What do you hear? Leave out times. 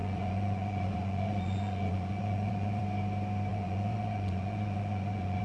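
Steady mechanical hum of professional kitchen equipment: a low drone with a few higher, constant tones over it, unchanging throughout.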